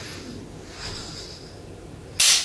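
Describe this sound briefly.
Dry-fire clicks of a Bersa Thunder 9 mm pistol fitted with a laser training cartridge.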